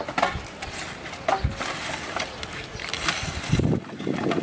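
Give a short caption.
Wooden planks and logs knocking and clattering as they are levered and dragged off a woodpile with a bamboo pole, a string of separate sharp knocks.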